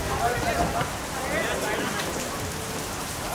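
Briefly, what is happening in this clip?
Steady rain falling, a constant hiss.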